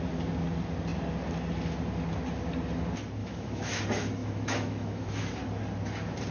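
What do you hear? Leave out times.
Restaurant kitchen noise.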